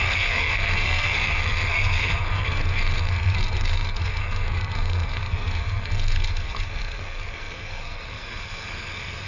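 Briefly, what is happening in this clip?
Car road and wind noise picked up by a camera on the hood.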